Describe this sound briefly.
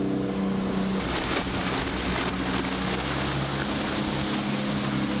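Aluminium jet boat with a Yanmar 240 hp turbo diesel driving a jet unit, running at speed with a steady engine note over rushing water and wind on the microphone.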